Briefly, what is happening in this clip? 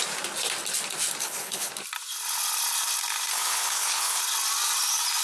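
Fine sandpaper rubbed by hand along a copper-plated steel knife blade, taking the copper off the flat of the blade so that it stays only in the etched lines.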